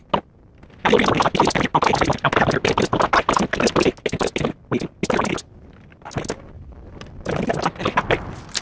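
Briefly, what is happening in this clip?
Hands working computer parts and cables on an open-frame mining rig: clicking, scraping and rattling in several bursts, with short pauses in between.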